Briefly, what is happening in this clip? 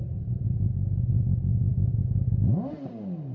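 2008–2017 Honda CB1000R's inline-four engine idling through a Lextek GP1 aftermarket slip-on silencer.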